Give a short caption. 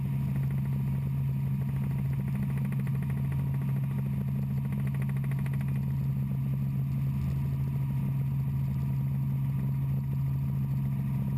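Light helicopter's engine and main rotor in steady cruise, heard from inside the cabin: a loud, unchanging drone with a slow, even throb beneath it.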